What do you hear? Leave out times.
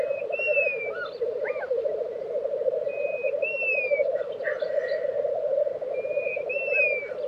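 Black grouse lek: many displaying males keep up a continuous bubbling, rolling chorus.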